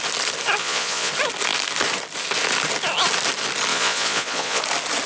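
Plastic mailer packaging crinkling and rustling in the hands as a parcel of clothes is opened, with many small crackles.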